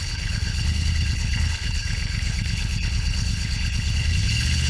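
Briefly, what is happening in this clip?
Motorcycle engine idling with a low, even pulse.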